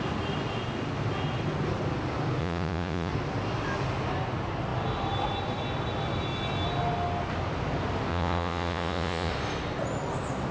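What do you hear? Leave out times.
Steady road-traffic noise.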